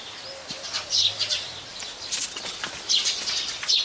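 Small birds chirping in short, scattered high calls.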